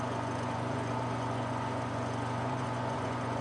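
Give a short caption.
Detroit Diesel engine running steadily as the power unit of a Frick circular sawmill, an even low drone.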